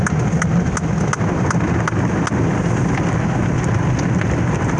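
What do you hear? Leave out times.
Automatic car wash spraying water and foam onto the car, heard from inside the cabin: a steady rushing hiss over a low rumble.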